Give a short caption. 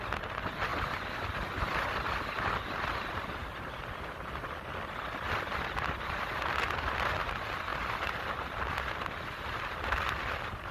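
Strong wind buffeting the microphone, a continuous low rumble, over a steady hiss of wind blowing across the water, rising and falling slightly with the gusts.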